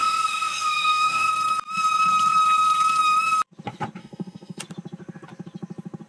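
Kitchen tap running onto a bunch of green onions in a steel sink, the flow carrying a steady high whistle from the tap. It cuts off abruptly a little past halfway and gives way to a quieter, fast soft pattering with a few sharp clicks.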